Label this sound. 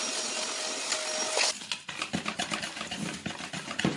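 vacuum cleaner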